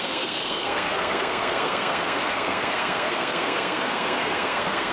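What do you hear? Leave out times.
Shallow rocky stream rushing over stones and small rapids, a steady rush of running water.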